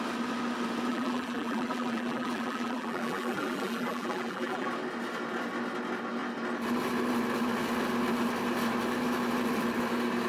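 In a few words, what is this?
electric drill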